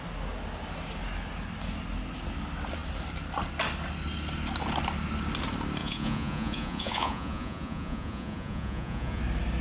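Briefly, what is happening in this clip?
Low, uneven background rumble.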